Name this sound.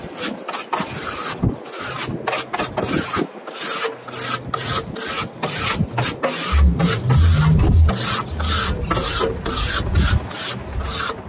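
coil fins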